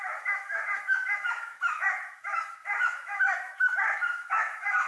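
Serbian hounds baying over and over, about two or three calls a second in an unbroken chorus, the sound of scent hounds giving tongue as they run a hare.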